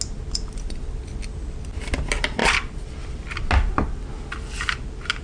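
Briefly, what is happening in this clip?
Crinkling and rustling of plastic and paper sticker sheets being handled and sorted, with scattered small clicks and a few sharp knocks.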